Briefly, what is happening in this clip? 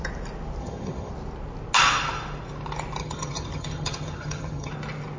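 Chrome urinal flush-valve fittings being worked loose by hand.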